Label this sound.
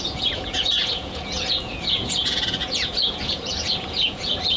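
songbird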